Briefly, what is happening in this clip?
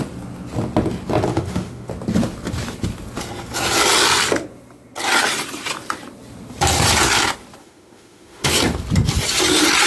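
Snow shovel scraping and pushing snow across a balcony floor.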